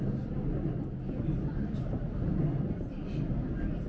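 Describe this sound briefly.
Seoul Subway Line 1 electric commuter train running steadily on the track, heard from inside the passenger car as a continuous low rumble with faint scattered clicks.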